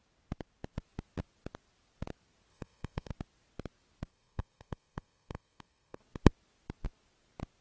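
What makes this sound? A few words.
bat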